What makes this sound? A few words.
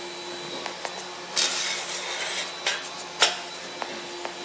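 stainless steel chair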